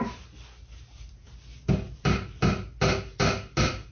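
A hammer tapping a glued wooden dowel into a hole in a wooden drawer front. A single knock comes first, then from about halfway a run of even taps, about three a second.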